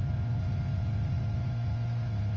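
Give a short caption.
Helicopter's steady engine and rotor hum during a hover.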